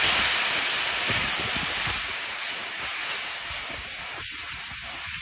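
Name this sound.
rain and wind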